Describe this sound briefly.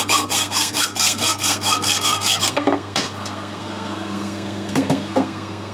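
Hand hacksaw cutting through a brass fitting held in a lathe chuck.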